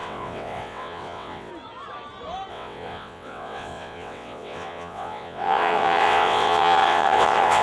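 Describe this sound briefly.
Football crowd in the stands: scattered voices and chatter.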